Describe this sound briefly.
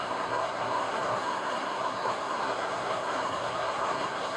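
Car driving on a paved road.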